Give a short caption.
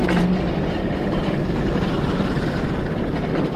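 City street traffic noise, a steady hum.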